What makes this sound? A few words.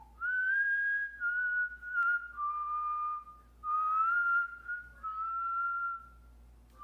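whistling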